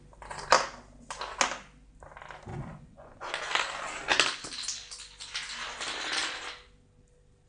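A walnut batted about on a tile floor by a kitten, with a few sharp clacks, then about three seconds of close, scratchy rustling as the kitten presses right up against the recording phone.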